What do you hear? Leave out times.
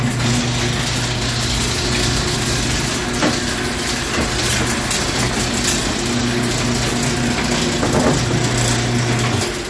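Electric garage door opener running as it raises a homemade wooden sectional garage door: a steady motor hum with a few light clicks from the rollers and panels.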